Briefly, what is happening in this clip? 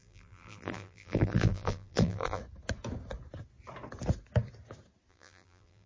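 Hard objects being handled.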